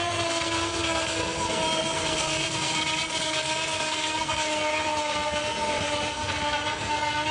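A CN C40-8W diesel locomotive's horn sounds one long steady blast as it passes, its pitch sagging slightly, over the heavy low rumble of the engine. The filmer calls the engine's noise a weird thumping and takes it for a sign that something is wrong with the engine, which is throwing fire from its exhaust.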